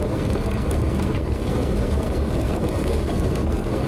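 Toyota Hilux pickup driving along a rough grass farm track, heard from inside the cab: a steady low engine and tyre rumble with small scattered knocks and rattles.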